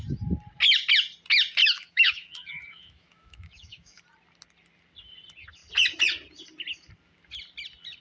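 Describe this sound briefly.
Rose-ringed parakeets giving shrill screeching calls.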